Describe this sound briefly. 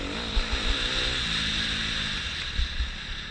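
Motocross bike engine revving hard and easing off again and again as the throttle is opened and shut along the dirt track. Wind buffets the on-board microphone throughout.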